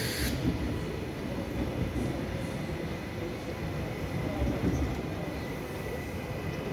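TransPennine Express Class 397 electric multiple unit running past on the station tracks: a steady low rumble of wheels on rails. A high hiss above it cuts off about half a second in.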